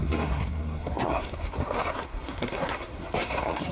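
Footsteps of a hiker walking on a dry dirt and loose-stone trail, a step about every half second.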